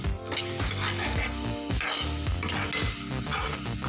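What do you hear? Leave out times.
Slotted steel spatula repeatedly stirring and scraping egg bhurji around a frying pan, the eggs, onion and tomato sizzling as they fry.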